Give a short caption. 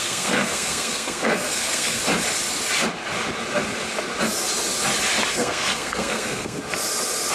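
Steam locomotive working.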